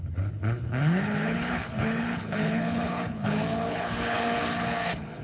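Two drag-racing cars launching off the start line. The engines are blipped at the line, then about a second in they rise sharply in pitch and climb through several gear changes over about four seconds, fading as the cars pull away down the strip.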